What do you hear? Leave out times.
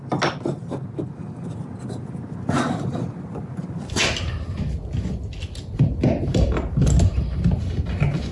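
Wooden pieces (pine frame sticks and plywood corner jigs) being handled and set down on a wooden workbench, giving a series of irregular sharp knocks and clacks.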